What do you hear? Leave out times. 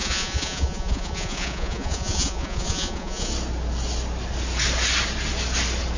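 Straight razor (a Red Imp Wedge 132) scraping through lathered stubble on the cheek in a run of short strokes, some louder than others.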